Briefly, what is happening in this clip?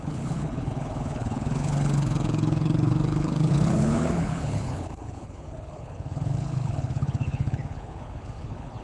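Single-cylinder engine of a 2016 TVS Apache 180 motorcycle, heard from a distance, revving up and dropping back again and again as it accelerates and slows through a tight-turn course.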